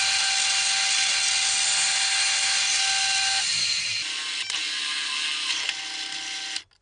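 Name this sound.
power tools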